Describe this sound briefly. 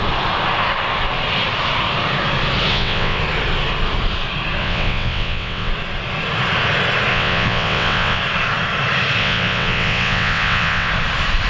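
Jet engines of an Embraer E190 airliner (General Electric CF34 turbofans) running steadily over a low rumble. The engine noise swells and eases several times.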